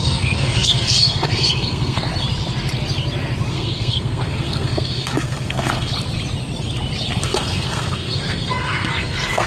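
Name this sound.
water splash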